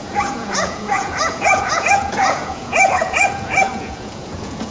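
Dog barking in a rapid run of short, high-pitched barks, about three a second, stopping about four seconds in.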